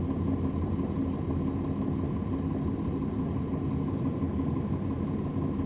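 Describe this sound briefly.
The Cummins ISL9 diesel engine of a NABI 40-SFW transit bus idling steadily, heard from inside the bus.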